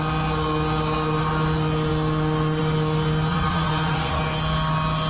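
A steady droning hum of several held tones, with no beat or sudden sounds.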